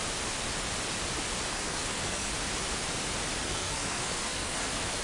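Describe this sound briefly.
Steady, even hiss with nothing else over it: the background noise of the microphone and recording chain.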